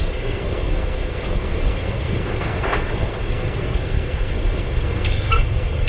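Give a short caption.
A steady low rumble.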